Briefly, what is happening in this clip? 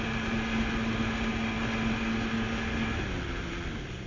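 Jet ski engine running at a steady high pitch.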